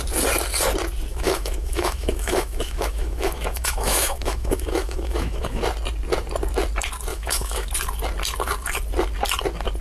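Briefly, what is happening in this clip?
Close-miked crunching and chewing of a deep-fried breaded chicken cutlet: the crisp crumb coating crackles irregularly with each bite.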